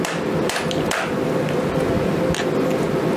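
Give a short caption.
Hand hammer striking red-hot steel on an anvil, forging an old crescent wrench into a knife blade.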